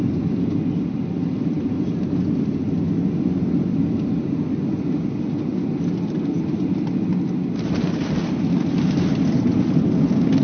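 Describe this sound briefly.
Cabin noise inside a Boeing 737-800 landing: a steady low rush of its CFM56 jet engines and the airflow.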